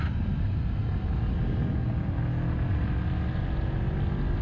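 Honda CB500X motorcycle engine running on the move: a steady low rumble whose pitch rises slowly in the second half as it picks up speed.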